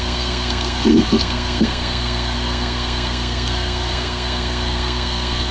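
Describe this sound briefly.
Hard drive spinning with a steady low hum.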